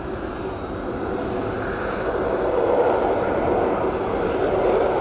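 Fighter jet engines on a takeoff roll: a steady jet noise that grows louder from about one and a half seconds in.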